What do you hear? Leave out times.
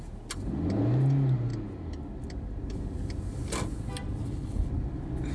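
Car engine and road noise heard from inside the cabin while driving.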